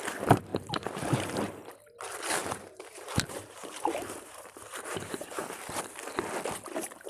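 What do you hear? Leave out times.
Water sloshing and trickling off a wet gill net as it is handled and fed back over the side of a small boat, with a few sharp clicks along the way.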